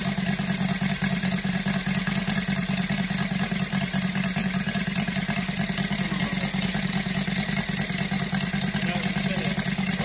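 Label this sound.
model aircraft engine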